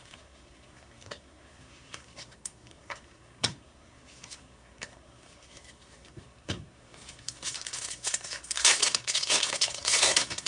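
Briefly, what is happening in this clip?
Two long spells of a foil trading-card pack wrapper tearing and crinkling, with sharp clicks and slides of cards being flipped and sorted by hand in between.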